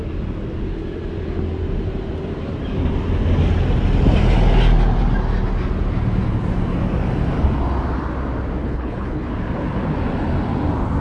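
City street traffic: a steady low rumble of passing cars, with one vehicle passing close by, rising and fading, about four and a half seconds in.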